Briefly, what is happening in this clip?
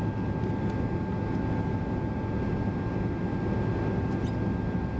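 Boeing 767-300 jet engines running at low power while the airliner taxis, heard inside the cabin over the wing: a steady rumble with two steady whining tones.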